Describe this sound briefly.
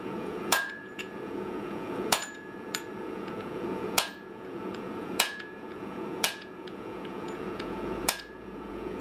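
Blacksmith's hammer striking red-hot coil-spring steel on an anvil, each blow with a short metallic ring.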